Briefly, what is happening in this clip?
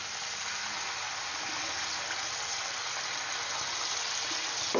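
Malpua batter frying in hot oil in a pan, a steady sizzle.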